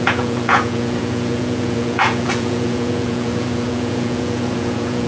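Steady low hum of a room appliance, with a few short soft sounds of hands knotting cotton T-shirt strips, the sharpest about one and a half seconds in.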